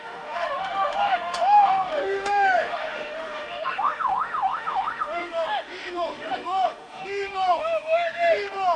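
Several voices calling and shouting across a football pitch during play, overlapping short calls, with a quick up-and-down wavering call a little before the middle.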